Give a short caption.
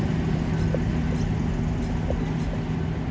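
NSW TrainLink Hunter diesel railcar pulling away, its engine and running gear giving a steady low hum that slowly fades as the train recedes. Faint short high chirps come and go over it.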